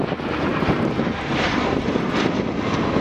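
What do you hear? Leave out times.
Lockheed C-130 Hercules four-engine turboprop transports flying low overhead: a loud, steady drone of engines and propellers with no break.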